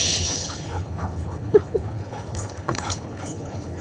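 A dog whimpering briefly, two short faint notes about two seconds in, with a short rush of hiss at the start and a few light clicks.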